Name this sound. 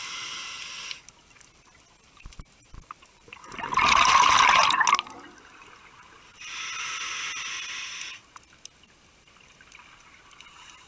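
scuba regulator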